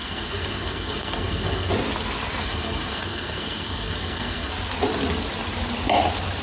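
Chopped onions and green chillies frying gently in oil in a kadai, a faint steady sizzle, as a ground paste is spooned in with a plastic spoon. A single sharp tap, the loudest sound, about six seconds in.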